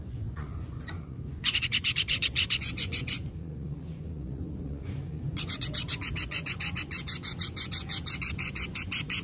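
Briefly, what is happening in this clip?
Caged pelanduk (babbler) giving a harsh, rasping chatter of rapidly repeated notes, in three bouts.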